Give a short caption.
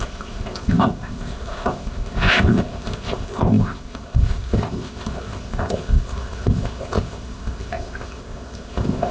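Hands tying up a live mud crab with twine on an aluminium boat deck: irregular rustling, scraping and small knocks.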